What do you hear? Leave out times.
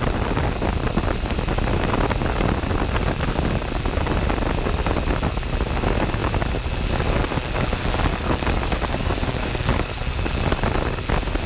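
Camera drone's electric motors and propellers, heard from the aircraft itself: a loud, steady rushing noise with a faint high whine.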